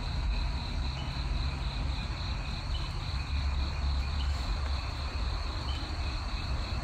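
Night insect chorus of crickets trilling steadily. A short higher chirp repeats about every second and a half over a low rumble.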